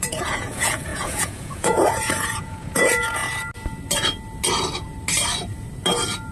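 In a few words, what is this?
wok stirring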